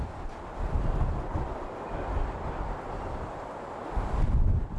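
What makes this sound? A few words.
wind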